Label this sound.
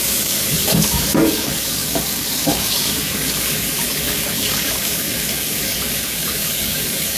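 kitchen faucet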